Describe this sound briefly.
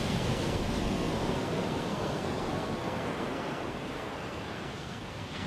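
Big ocean waves crashing.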